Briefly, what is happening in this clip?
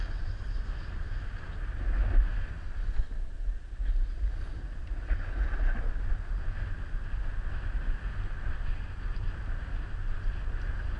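Wind buffeting the microphone of a GoPro Hero 3 Black as it moves downhill at speed, a low, gusty rumble, with the steady hiss and scrape of a snowboard sliding over groomed snow.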